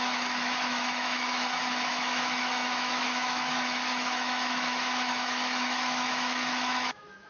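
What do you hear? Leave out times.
Countertop electric blender motor running, puréeing apple chunks into juice.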